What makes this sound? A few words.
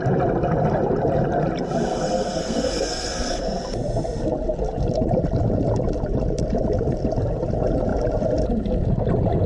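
scuba regulator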